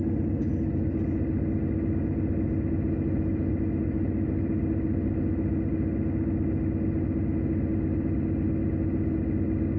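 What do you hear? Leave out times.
Mercedes-Benz Citaro city bus heard from inside the cabin at motorway speed: a steady diesel engine drone with road and tyre noise.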